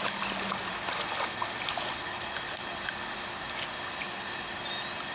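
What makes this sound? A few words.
dog splashing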